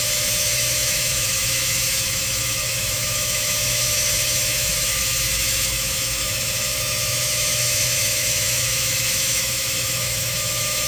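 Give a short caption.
CNC milling spindle running steadily with a small diamond-coated end mill cutting hardened carbide, under a steady hiss of air-oil mist blast and a faint spindle whine.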